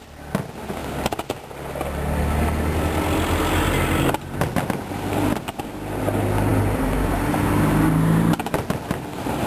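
Aerial firework shells bursting one after another in a near-continuous run of low booms, broken by several sharper bangs.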